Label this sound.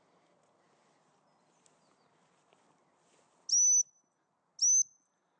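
dog whistle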